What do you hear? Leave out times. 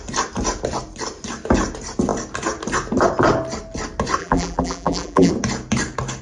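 Fork beating batter in a stainless steel mixing bowl: a fast, uneven run of scrapes and clinks as the tines hit the metal. This is the stage where the dry flour, baking soda and salt are worked into the wet butter, sugar and egg mixture.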